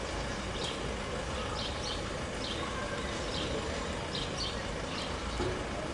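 Outdoor ambience: a steady low hum of distant traffic, with small birds chirping briefly and faintly every second or so.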